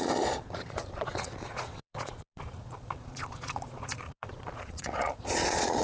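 Instant ramen noodles being eaten close to the microphone: two long, loud slurps, one at the start and one about five seconds in, with chewing and small wet mouth clicks between them.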